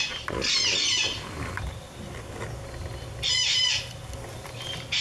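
A pet parrot squawking four times with loud, high calls: two in quick succession at the start, then one more a little before three and a half seconds in and another just past five.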